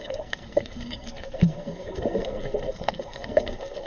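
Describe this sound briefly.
Underwater ambience heard by a submerged camera: a steady, muffled water wash with a low hum running through it and many scattered faint clicks and crackles.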